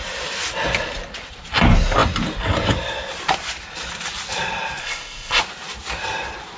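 Workbench handling noise while a new rubber CV boot is worked onto a driveshaft: one heavy knock about two seconds in, then faint knocks and rubbing.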